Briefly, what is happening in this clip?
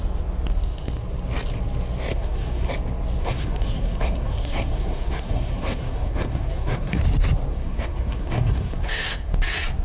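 Aerosol can of spray adhesive hissing.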